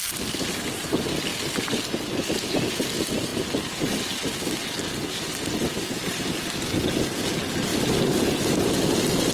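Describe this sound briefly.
Wood campfire crackling quietly.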